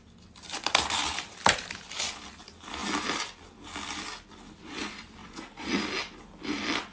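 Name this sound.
ice eating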